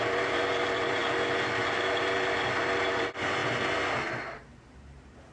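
Just Like Home toy microwave oven running its cooking cycle, a steady whirring hum, which fades out about four and a half seconds in as its sped-up countdown runs out.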